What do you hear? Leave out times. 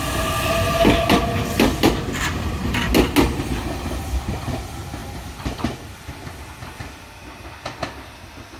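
Meitetsu 9500 series electric multiple unit pulling away: its inverter-driven traction motors whine in tones that rise in pitch as it accelerates.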